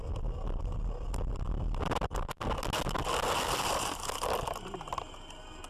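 Car crashing off a snowy road into deep snow: a steady road rumble, then about one and a half seconds in several sharp knocks and a loud rushing scrape of snow against the body lasting about three seconds, dying down near the end.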